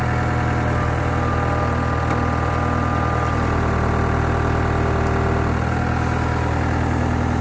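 CAT skid steer loader's diesel engine running steadily at idle, on a test run after a burst hydraulic hose was replaced.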